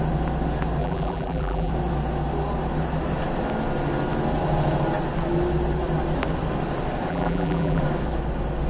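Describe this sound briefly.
Inside a worn Scania CL94UB city bus.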